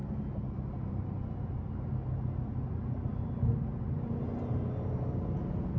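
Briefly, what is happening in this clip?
Supercharged 6.2-litre Hemi V8 of a modified 900 hp Dodge Hellcat, heard from inside the cabin, cruising at highway speed.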